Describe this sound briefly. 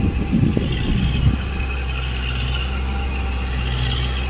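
Kubota MU4501 tractor's four-cylinder diesel engine running steadily under load while it pulls a rotavator through a flooded paddy field.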